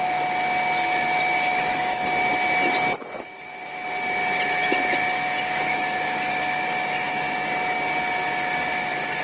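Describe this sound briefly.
Sped-up sound of a mobile crane's engine running under load, heard as a steady high mechanical whine.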